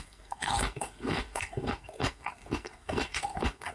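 Close-miked biting and chewing of a raw, skin-on air potato (aerial yam bulbil) slice: a bite at the start, then a quick, irregular run of crisp crunches through the firm, radish-like flesh.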